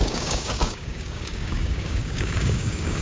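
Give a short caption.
Mountain bike being ridden over a dirt trail, heard from an action camera: wind rushing over the microphone, tyre rumble and the rattle of the bike over bumps.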